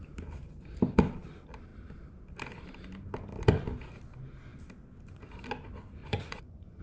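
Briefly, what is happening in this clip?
Hand wire strippers clicking and snipping as electrical cable is stripped and its wires bent at a ceiling box.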